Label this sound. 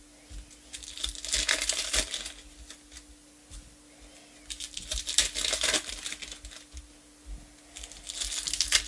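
card pack wrapper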